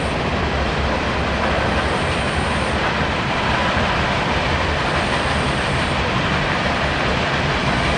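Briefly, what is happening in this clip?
A freight train rolling past, a steady noise of cars running over the rails.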